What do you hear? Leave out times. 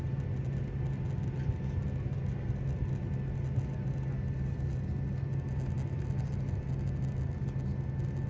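Boeing 767-300ER taxiing, its General Electric CF6 turbofans running at taxi power: a steady low hum over an even rushing noise, with a few faint steady higher tones.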